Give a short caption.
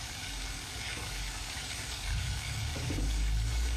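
Chicken pieces frying in hot cooking oil: a steady sizzle with an occasional sharper pop.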